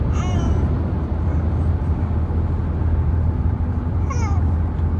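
Steady low rumble of road and engine noise inside a moving car's cabin, with an infant's short high-pitched squeals about half a second in and again near the end.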